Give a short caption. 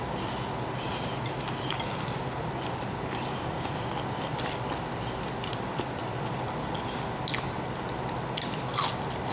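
Eating a salmon burger: crunchy bites and chewing in short clusters.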